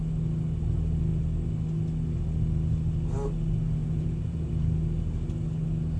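A trawler's diesel engine running steadily under way at cruising speed, heard from inside the boat as a constant low drone with a faint regular pulse over it.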